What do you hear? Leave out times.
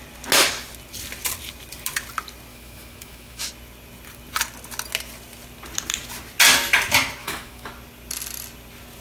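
A brown egg knocked against the rim of a ceramic bowl.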